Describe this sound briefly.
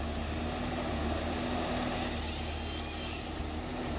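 Valmet 941.1 harvester's diesel engine running steadily under hydraulic load while the harvester head feeds and bucks a maritime pine stem.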